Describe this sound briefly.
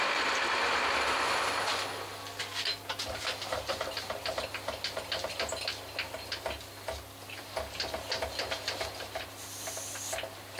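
Milling machine fly cutter finishing its pass across the vice ways of a Rapidor Manchester power hacksaw.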